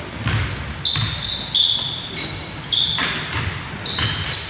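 Basketball being dribbled on a gym floor, a dull bounce about every half second, with sneakers squeaking sharply on the court in short chirps.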